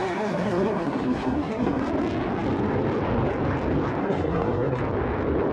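An EA-18G Growler's twin General Electric F414 jet engines in afterburner, a loud, steady jet noise full of dense crackle as the fighter banks and flies away.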